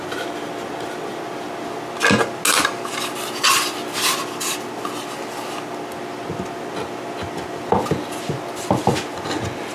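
Hard clatter of MDF pattern pieces being handled: a couple of sharp clacks about two seconds in, a few smaller knocks and scrapes just after, then light taps near the end as the two halves of a wheel pattern are set together on their metal alignment pins.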